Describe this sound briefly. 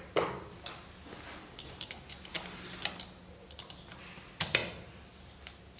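Small metal parts handled by hand on a table: a drill bit and its tool holder give irregular clicks, taps and light metal knocks.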